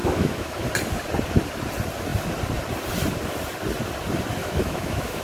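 Uneven low rumbling and buffeting on a headset microphone, like wind or rubbing on the mic as the wearer moves, with a couple of small knocks about a half and one seconds in.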